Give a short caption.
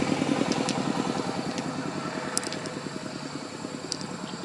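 An engine passing by.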